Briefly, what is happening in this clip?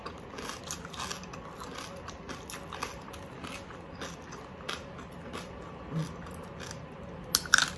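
Chewing and crunching of crispy oven-baked pork.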